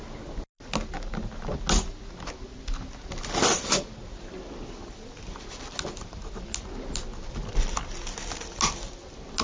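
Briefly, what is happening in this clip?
Small plastic clicks and scrapes of fingers prying a MacBook keycap off its scissor-type key clip.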